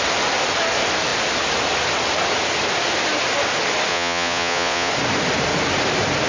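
Heavy downpour falling on rooftops: a dense, steady hiss.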